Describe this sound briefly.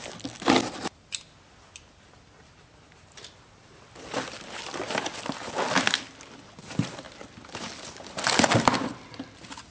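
Cardboard shipping box being torn open and its packing paper handled, in irregular bursts of cardboard tearing and paper crumpling with short pauses between them.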